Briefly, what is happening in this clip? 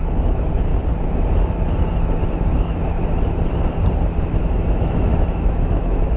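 Yamaha Tracer 9 GT's three-cylinder engine running at a steady cruise, mixed with road and wind noise on the camera microphone.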